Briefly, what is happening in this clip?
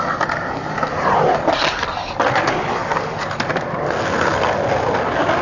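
Skateboard wheels rolling and carving on smooth concrete, a steady rolling rumble, broken by several sharp clacks of the board.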